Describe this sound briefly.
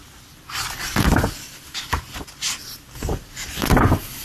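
Paper pages of a book being turned and handled by hand.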